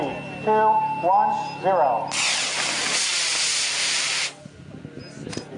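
Model rocket motor firing at lift-off: a sudden loud rushing hiss starts about two seconds in, lasts about two seconds and cuts off as the motor burns out.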